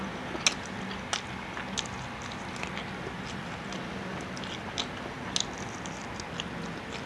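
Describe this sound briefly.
Close-up mouth sounds of someone biting and chewing a bony piece of fried chicken held in the hands: scattered sharp clicks and smacks.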